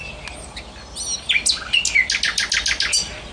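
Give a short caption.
Common nightingale singing.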